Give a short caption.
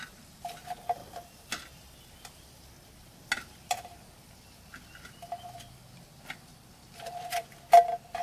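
A utensil clinking and scraping against cookware, with about a dozen irregular knocks, several of them giving a short ring.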